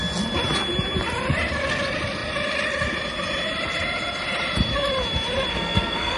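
Electric motor and gearbox whine of a Traxxas TRX-4 RC crawler driving over snow, rising and falling in pitch with the throttle, with scattered soft knocks underneath.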